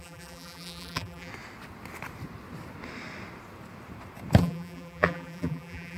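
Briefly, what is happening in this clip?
Football being kicked and bouncing on paving and against a wall: a string of sharp thuds at uneven intervals.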